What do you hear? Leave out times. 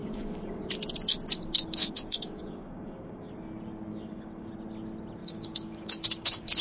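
Mouse squeaking.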